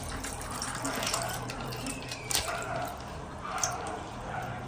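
Milk poured in a thin stream from a plastic pouch into a nonstick kadhai already full of milk: a faint, steady trickle and splash. Two brief clicks come past the middle.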